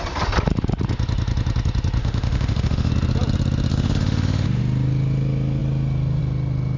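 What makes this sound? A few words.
ATV engine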